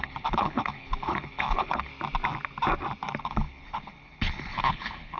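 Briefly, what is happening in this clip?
Irregular knocks, rubbing and scraping on a handheld action camera's waterproof housing as it is carried and handled.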